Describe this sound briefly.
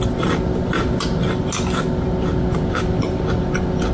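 A person chewing fried fish: faint, irregular crunchy clicks of chewing over a steady low hum.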